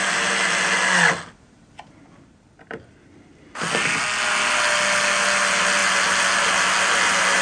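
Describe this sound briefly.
Bosch cordless screwdriver driving a screw into a wooden baseboard.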